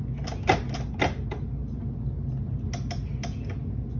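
Keys being tapped in two short runs, a few sharp clicks about a second in and again around three seconds in, over a steady low hum.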